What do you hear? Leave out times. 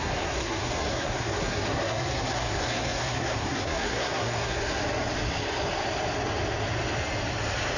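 Boeing 737 business jet's twin CFM56 turbofans running as the jet lands.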